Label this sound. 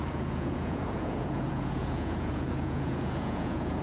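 diesel locomotive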